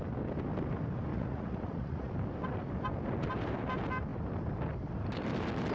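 Dune buggy driving over a sand trail: a loud, steady low rumble of engine and tyres, buried in heavy wind buffeting on the microphone. Around the middle, a short run of faint high squeaks.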